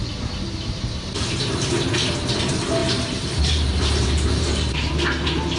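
Stovetop cooking: a hissing, crackling noise starts about one and a half seconds in, and a low steady hum joins it about three and a half seconds in.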